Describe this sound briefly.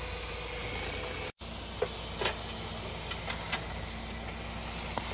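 Fishing boat's engine running steadily, with a hiss of wind and sea over it and a few light clicks.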